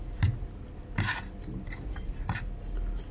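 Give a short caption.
Close-up chewing of chickpea curry and rice, heard as many scattered soft clicks over a faint steady hum.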